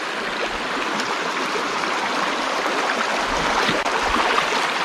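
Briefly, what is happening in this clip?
Shallow river water running over rocks in a riffle, a steady rushing.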